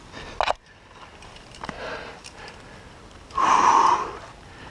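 A climber breathing hard while climbing, with a loud, forceful exhale lasting about a second, a little past halfway through. Just over half a second in there is a single sharp click.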